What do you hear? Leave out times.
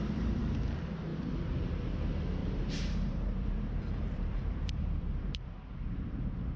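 Onboard sound of a radio-controlled truck driving over concrete: a motor and gear whine that rises and falls with the throttle several times, over a steady rumble of the tyres on the rough surface.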